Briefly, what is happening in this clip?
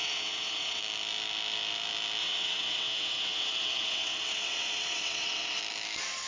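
ShopTester200 inkjet cartridge tester running its print test.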